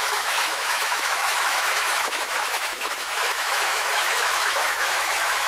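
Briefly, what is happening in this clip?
Small stream of water running over rock, a steady hiss.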